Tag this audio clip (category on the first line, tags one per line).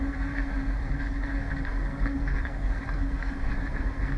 Soundscapes > Nature
sound-installation
artistic-intervention
raspberry-pi
Dendrophone
data-to-sound
nature
modified-soundscape
natural-soundscape
phenological-recording
soundscape
field-recording
alice-holt-forest
weather-data